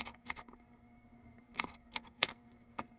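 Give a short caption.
Kitchen knife chopping peeled raw potatoes on a wooden cutting board: sharp knocks of the blade striking the board, in quick irregular runs with short pauses. A faint steady hum runs underneath.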